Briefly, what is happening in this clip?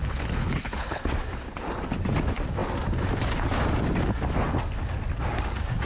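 Downhill mountain bike ridden fast over a rocky dirt trail, heard from a helmet-mounted microphone: steady wind buffeting with constant rattles and knocks from tyres and bike.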